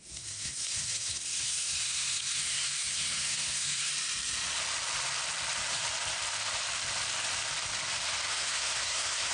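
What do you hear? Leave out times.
Sauce sizzling as it is poured over chicken and vegetables in a hot grill pan.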